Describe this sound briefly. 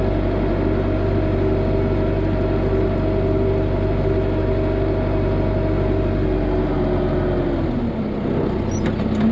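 Kubota M6060 tractor's four-cylinder diesel engine working a front snow blade.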